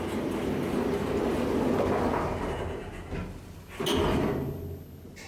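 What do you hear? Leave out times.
KONE elevator car's automatic sliding doors closing.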